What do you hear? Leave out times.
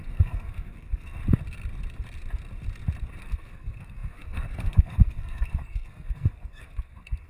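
Mountain bike riding fast down a rough dirt trail: a steady low rumble from the tyres on loose ground, broken by frequent sharp knocks and rattles as the bike hits bumps.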